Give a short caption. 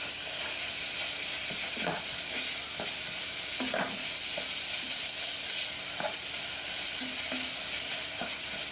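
Beef, scallions and hot pepper flakes frying in a pot with a steady sizzle, while a wooden spoon stirs and scrapes them, knocking against the pot in short irregular taps.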